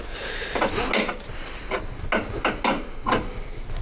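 About six sharp, irregularly spaced clicks and knocks from hand tools at work on the rear suspension under a Nissan S14.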